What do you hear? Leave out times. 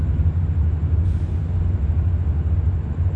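Steady low engine rumble with a faint, steady high-pitched whine above it.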